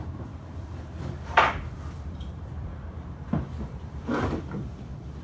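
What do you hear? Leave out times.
A few sharp clunks and knocks inside a boat's cabin.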